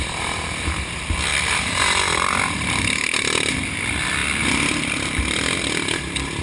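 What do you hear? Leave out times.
Can-Am Outlander XXC ATV's V-twin engine running hard through a Looney Tuned aftermarket exhaust, its pitch rising and falling with the throttle over rough ground, with a few sharp knocks.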